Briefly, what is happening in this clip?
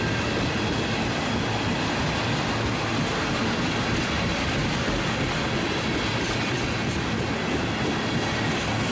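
Freight train of tank cars rolling steadily past: the continuous clatter and rumble of steel wheels on the rails.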